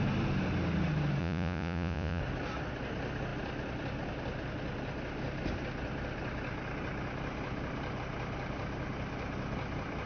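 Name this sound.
truck engine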